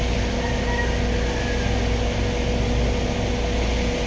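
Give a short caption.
Ford EcoSport engine idling steadily, heard from inside the cabin as a low, even hum.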